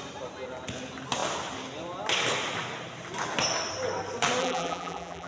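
Badminton rackets striking a shuttlecock during a doubles rally, four sharp hits about a second apart, with players' voices between them.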